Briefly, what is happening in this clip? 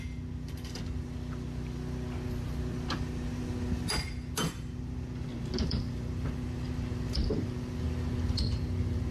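Hammer blows on a wooden shed's framing being knocked apart.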